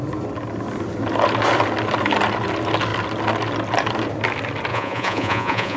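Electric spiral dough mixer running with a steady motor hum as its hook works bread dough in the steel bowl, with a few light clicks about four seconds in.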